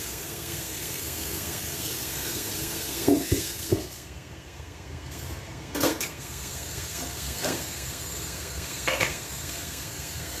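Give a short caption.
A steady rushing hiss in a kitchen, with a few knocks and clatters of things handled at the counter.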